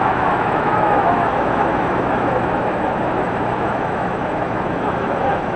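Football stadium crowd noise: many voices blending into a steady din with no single voice standing out.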